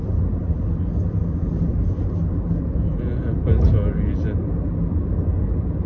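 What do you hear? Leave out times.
Steady low rumble of road and engine noise inside a moving car's cabin.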